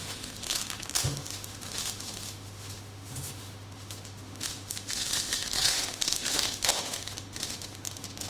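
Foil trading-card pack being torn open and crinkled by hand: a run of irregular crackling rips, loudest about five and a half to six and a half seconds in.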